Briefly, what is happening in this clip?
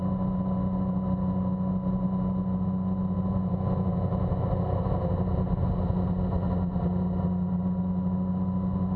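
Motorcycle engine cruising at steady road speed, heard from the bike itself, with wind and road noise.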